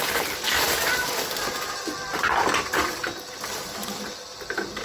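Plastic parts of a baby walker knocking and clattering as it is assembled and set on its frame: a few sharp knocks, the loudest about two and a half seconds in.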